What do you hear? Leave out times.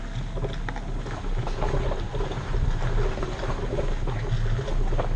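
Off-road vehicle crawling along a rocky dirt trail: a steady low engine drone, with the tires crunching and rattling over loose stones.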